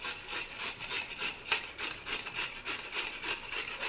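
Peeled raw potato being grated on a stainless-steel hand grater: steady rasping strokes, about three a second.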